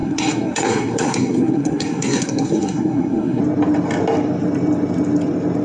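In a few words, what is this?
dishes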